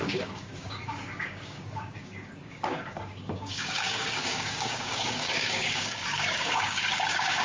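Water poured from a bowl into a steel pot of fried rice, a steady splashing pour that starts about three and a half seconds in and lasts until near the end.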